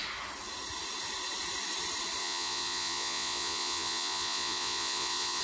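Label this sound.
compressed air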